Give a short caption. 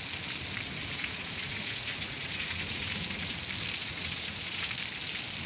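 Heavy rain pouring onto a flooded asphalt street, a steady dense hiss of drops splashing on the water-covered road.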